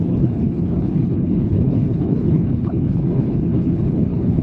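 Steady low cabin drone of a jet airliner on its approach, the engines and rushing airflow heard from inside the passenger cabin.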